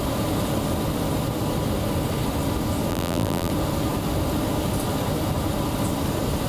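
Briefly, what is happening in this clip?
Steady low rumble inside the cabin of an Airbus A380-800 on approach: engine and airflow noise heard from a window seat over the wing, with flaps extended.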